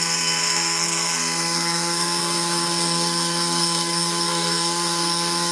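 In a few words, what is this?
rail drill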